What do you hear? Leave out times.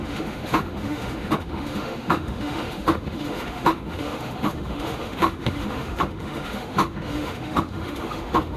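Top-loading washing machine in its wash cycle: water sloshing steadily through the load.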